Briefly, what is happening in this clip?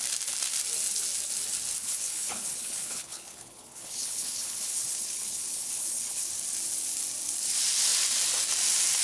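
Halved lobster sizzling on a hot steel teppanyaki griddle.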